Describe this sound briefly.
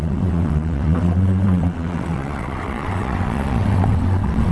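Geiger-tuned Chevrolet Corvette C6 V8 running loud as it pulls away and accelerates, the engine note rising and falling with the throttle.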